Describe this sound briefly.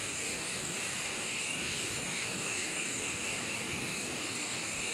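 Floodwater rushing out of open dam spillway gates and churning in the river below: a loud, steady rush of water that begins after a moment of silence.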